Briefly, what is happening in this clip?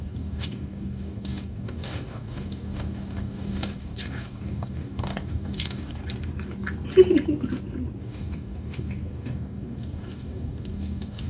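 Close-up chewing and crunching of a mouthful of leafy salad, with a fork clicking and scraping in a plastic clamshell container, over a steady low hum.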